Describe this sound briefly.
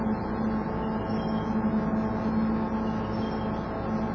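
Steady low drone made of several held tones over a background hiss.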